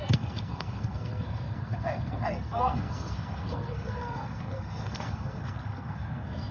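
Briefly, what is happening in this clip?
Distant shouts and calls from a youth soccer field over steady wind noise on the microphone.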